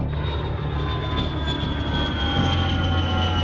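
Jet aircraft engines whining, several high tones gliding slowly down in pitch over a low rumble.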